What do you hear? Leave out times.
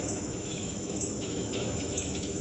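Summer insects keep up a steady high buzzing and ticking, with scattered bird chirps.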